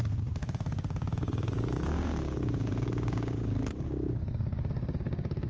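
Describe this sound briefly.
ATV engine running as it is ridden, its pitch rising and falling with the throttle.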